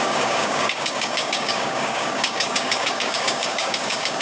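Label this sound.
machinery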